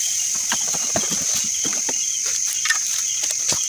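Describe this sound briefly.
Steady high-pitched chorus of crickets and other night insects.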